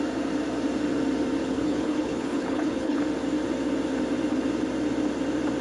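Extractor fan running steadily with an even hum, and a faint tap about two and a half seconds in.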